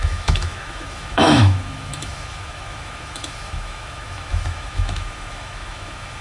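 Computer mouse and keyboard clicks as text is copied and pasted into an editor, a few sharp ones near the start and fainter scattered ones later. About one and a half seconds in comes the loudest sound, a short cough-like throat noise.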